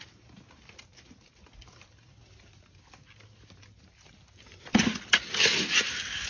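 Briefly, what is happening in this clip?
Deer hooves clicking lightly on a concrete driveway.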